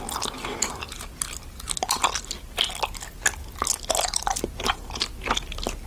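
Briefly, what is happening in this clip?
A woman chewing bubblegum.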